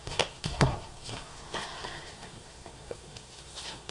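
A deck of tarot cards being picked up and handled: a few sharp card clicks in the first second, the loudest near a second in, then a brief rustle of cards sliding against each other and a few faint ticks.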